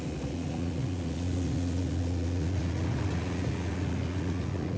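Car engine and road noise heard from inside the cabin while driving, a steady low hum.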